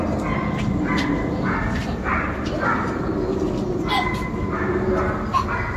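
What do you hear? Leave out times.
Rustling and scraping of soil and onion leaves as onions are pulled up by hand.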